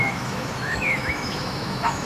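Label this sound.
crow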